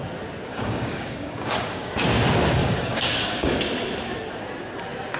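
A loud thud about two seconds in, echoing in a large hall: a gymnast landing his rings dismount on the landing mat. Fainter knocks come just before and a second or so after, over background chatter.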